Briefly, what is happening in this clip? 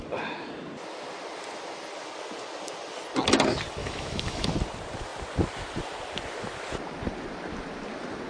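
Fast river water running high over rocks, a steady rushing wash.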